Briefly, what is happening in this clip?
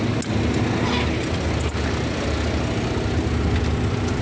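Diesel engine of a Freightliner fire-rescue squad truck idling steadily, heard close-up as a constant low hum.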